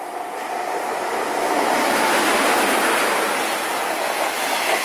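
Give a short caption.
HXD3C electric locomotive passing close by with a long train of passenger coaches.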